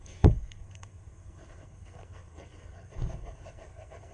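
Fine steel-free-scratch of a Wality 71JT fountain pen's fine nib writing on notebook paper, a faint scratching. A sharp knock about half a second in is the loudest sound, with a softer bump a little after three seconds.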